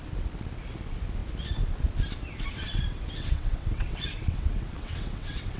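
Short, scattered bird chirps, faint, over a low rumble of wind on the microphone.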